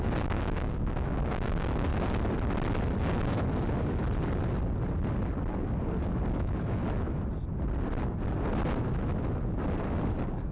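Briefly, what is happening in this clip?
Loud, continuous wind buffeting on the microphone: an unbroken rumbling rush with most of its weight in the low end.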